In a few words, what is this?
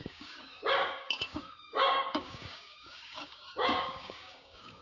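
dog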